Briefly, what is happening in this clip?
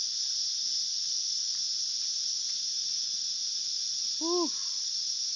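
Steady high-pitched drone of an insect chorus.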